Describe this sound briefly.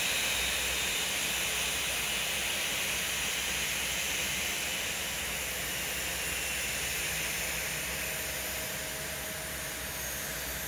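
Boeing 737 jet engines running at idle thrust as the airliner taxis in to park, a steady roar with a high whine.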